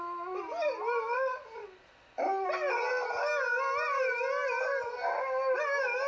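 Husky-type dogs howling in long, wavering howls: one howls at first, there is a brief pause about two seconds in, then two howl together, their voices overlapping.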